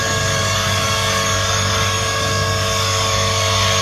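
Steady hum of an E-flite P-51D's electric motor and propeller in flight, holding an even pitch.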